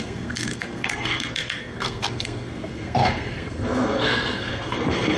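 Small clicks and taps of things handled on a kitchen counter, with one louder sudden knock about three seconds in.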